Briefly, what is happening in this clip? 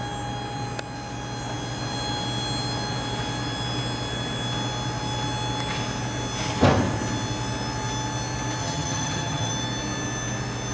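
Hydraulic hoist of a pickup's dump body whining steadily as it raises the bed.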